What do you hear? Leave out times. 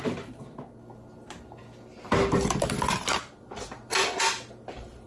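Kitchen clatter of containers and dishes being knocked, set down and clinked during a fridge clean-out, with a cat meowing now and then.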